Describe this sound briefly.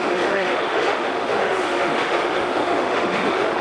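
B&M hyper coaster train running along its steel track, a steady rolling rumble from the wheels, with voices mixed in.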